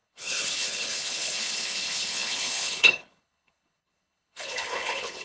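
Water poured from a jug into a stainless steel pressure cooker pot: a steady rushing pour that stops with a sharp clink about three seconds in, then a second, shorter pour near the end.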